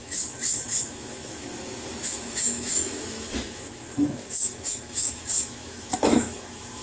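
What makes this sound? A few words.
file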